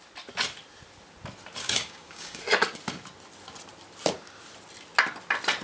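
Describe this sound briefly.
Claw hammer striking EPAL pallet base boards and spacer blocks to knock them apart: sharp knocks and clinks.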